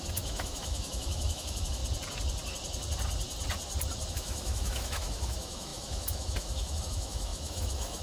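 Steady chirring of insects, with a low rumble underneath and a few faint clicks.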